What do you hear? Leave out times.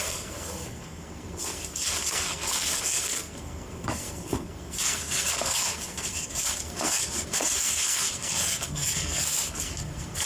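Plastic courier mailer bag crinkling and rustling as it is cut open with scissors and emptied by hand, with scattered sharp clicks and taps as small boxes are handled and set on a wooden table.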